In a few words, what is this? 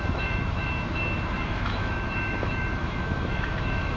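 diesel locomotive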